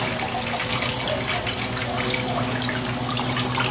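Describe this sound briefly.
Meltwater draining from an Igloo cooler's drain spout in a thin stream, splashing steadily into a plastic pitcher. A steady low hum runs underneath.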